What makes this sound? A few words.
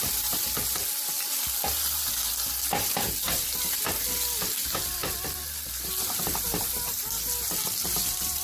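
frying food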